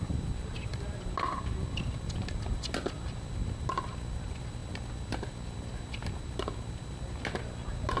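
Pickleball rally: sharp, hollow pocks of the plastic ball off the paddles and the court, about one a second, the loudest about one and a half seconds in and near the end.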